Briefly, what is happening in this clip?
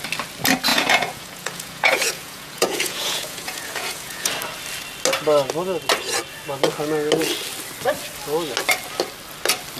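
Metal spoon and slotted spatula scraping and clinking against a steel kadai as egg fried rice is stirred and tossed, with a light frying sizzle underneath.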